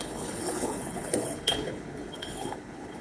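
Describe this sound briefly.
Steel ladle clinking several times against the side of a steel pot as it stirs and scoops the boiling coconut-water, sugar and agar-agar mixture, over the steady bubbling of the liquid.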